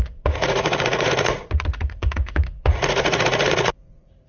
Sound effects > Objects / House appliances
A TI 5045II electric calculator being used to generate a paper tape. Minimal processing mostly minor noise reduction and level balancing. Lots of data entry on keypad, so edit out the number of entries you want and then add a paper rip to the end if desired. You can find paper rips at: #2:13 #2:56 #2:59 #3:04 Recorded on Zoom F6 with AT2020 microphone.
adding, Calculator, machine